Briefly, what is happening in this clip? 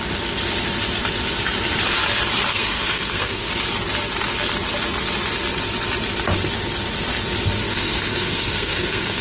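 Cubes of sous-vided ground beef sizzling steadily in butter and rendered fat in a nonstick frying pan.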